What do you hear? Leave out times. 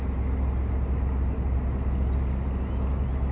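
Diesel locomotive running at low throttle as it moves the Thomas the Tank Engine replica slowly along the track: a steady, low, even engine drone.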